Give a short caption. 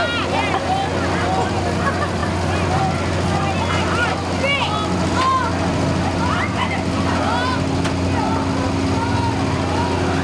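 Steady low machine hum of a fairground thrill ride.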